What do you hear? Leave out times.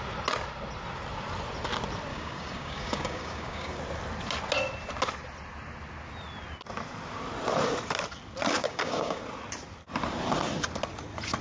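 Skateboards rolling on smooth concrete, with a steady rolling noise broken by many sharp clacks of the boards hitting the concrete.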